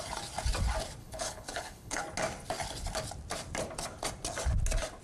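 Wooden spoon briskly beating egg yolks and sugar in a small copper saucepan: a quick, irregular run of scrapes and knocks against the pan, with a ringing note from the metal. Two duller thumps come about a second in and near the end.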